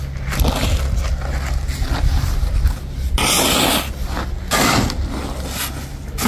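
Shovel blade scraping and digging into gravelly dirt in several short strokes, the loudest near the end.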